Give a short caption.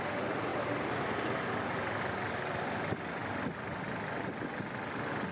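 Steady city street noise: motor traffic running, with people talking in the background.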